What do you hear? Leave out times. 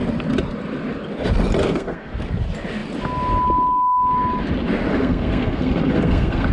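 Wind buffeting a GoPro's microphone during a mountain-bike ride, with tyre and bike noise over rough ground.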